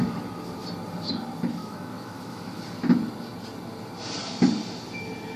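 Aerial firework shells bursting in the distance: a loud boom just after the start, another about three seconds in and a third a second and a half later, with two fainter pops between the first and second.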